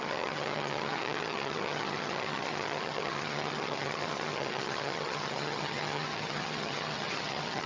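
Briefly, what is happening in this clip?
Fast-flowing muddy floodwater rushing along a street in a steady, loud torrent.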